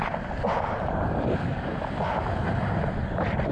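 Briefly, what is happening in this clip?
Whitewater rushing and churning around a surfboard as it rides a broken wave, with wind buffeting the microphone. Sharp splashes break through.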